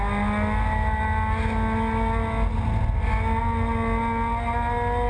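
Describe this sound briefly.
Rallycross car's engine heard on board over a heavy low rumble, revs climbing and dropping again and again through gear changes and corners.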